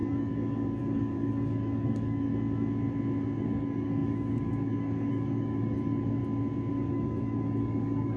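Cabin sound of an Airbus A320neo's turbofan engines in the climb after takeoff, heard from a window seat near the engine: a steady, unchanging drone with a thin whine held above it.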